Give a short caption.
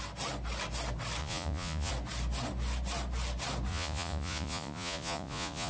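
Carl Schlieper Tjap Mata hand saw cross-cutting a teak beam in a steady, even rhythm of back-and-forth strokes.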